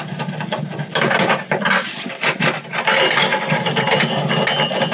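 Screwdriver backing out the screws of a chrome bathtub overflow cover plate: irregular metal-on-metal scraping and clicking, with a sharp click about one and a half seconds in.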